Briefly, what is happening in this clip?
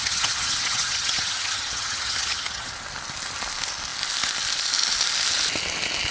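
A piece of meat sizzling in a small frying pan over an open wood fire: a steady frying hiss with fine crackles.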